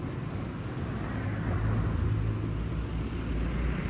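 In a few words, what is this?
car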